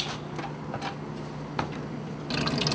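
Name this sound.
water fountain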